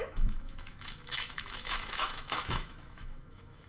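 Trading cards being handled and sorted by hand: a run of light flicks and clicks as cards are slid and set down on a stack on a glass countertop, with a few sharper taps, thinning out in the last second.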